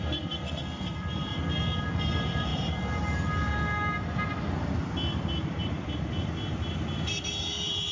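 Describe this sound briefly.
A procession of motorcycles drives past, their engines running and revving.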